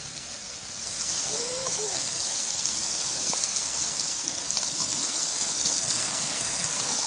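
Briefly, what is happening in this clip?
Water gushing from the outlet of a plastic siphon pipe and splashing into a stream.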